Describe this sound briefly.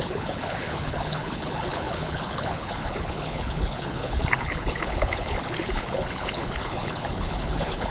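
Hot water trickling from a samovar's tap into a small tea glass, over the steady rush of a stream.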